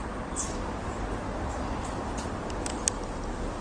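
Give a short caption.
Small birds in a flock calling with short, high chips and ticks, scattered and unevenly spaced, over a steady background hiss.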